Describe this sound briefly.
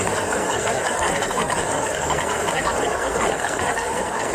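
Granite hand quern (jata) turning, the upper stone grinding over the lower one and cracking mung beans to loosen their husks.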